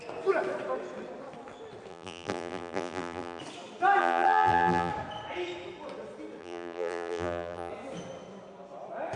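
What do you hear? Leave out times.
Futsal game on an indoor court: sharp knocks of the ball being kicked and bouncing off the floor, short shoe squeaks, and players shouting, echoing in the hall.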